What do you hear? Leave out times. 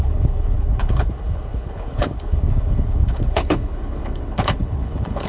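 Heater and fan controls on a 1993 Honda Acty kei truck's dashboard being worked: about six sharp plastic clicks as the A/C button and slider levers are moved.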